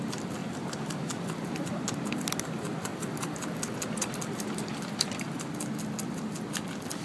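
Groundhog chewing a soft piece of banana held in its paws, its mouth making irregular small clicks and smacks, several a second.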